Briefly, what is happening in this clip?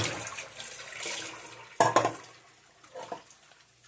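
Washing up at a stainless steel sink.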